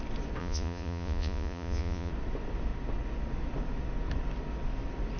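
Steady low rumble, with a few faint, scattered clicks over it.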